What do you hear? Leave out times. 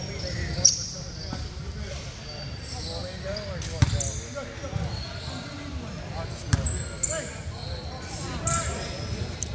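Basketball game noise in a reverberant gym: a ball bouncing on the hardwood floor, sneakers squeaking and players and spectators talking and calling out.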